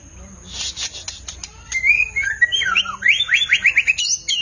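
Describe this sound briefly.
White-rumped shama (long-tailed murai batu) singing in full voice in two phrases of rapid trills and falling whistled notes.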